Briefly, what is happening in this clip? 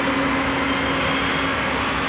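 Grain train of hopper cars rolling past: a steady noise of steel wheels on the rails, with a few faint steady tones running through it.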